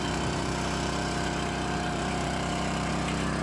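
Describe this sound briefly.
Barreto 912 walk-behind trencher running steadily under load, its small gasoline engine driving the digging chain through dry soil.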